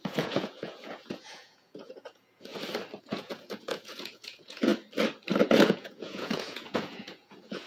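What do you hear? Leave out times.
Irregular rustling and crinkling of things being handled, in short bursts of uneven length.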